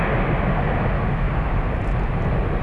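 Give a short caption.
Airbus A330-200 twin-engine jet airliner taking off.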